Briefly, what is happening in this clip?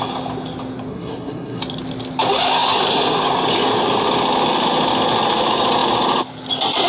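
Small engine of a 2006 Huskee riding lawn tractor being started with the ignition key, cranking and running with a steady mechanical clatter.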